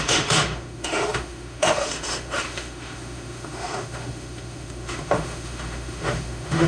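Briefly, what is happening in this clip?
A metal spoon scraping and knocking against the inside of a metal cooking pot as rice is turned over so it won't burn.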